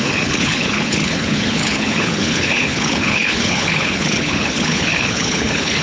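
Orange tabby cat purring steadily while being stroked on the head and back, a sign of contentment.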